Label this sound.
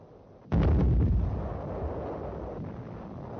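explosion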